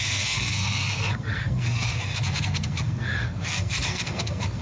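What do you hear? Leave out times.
Soft breathy blowing through pursed lips onto a freshly glued false eyelash strip, to dry the lash glue until it is tacky enough to apply.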